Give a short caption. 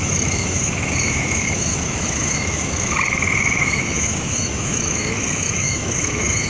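Night chorus of frogs croaking over a steady, high insect trill.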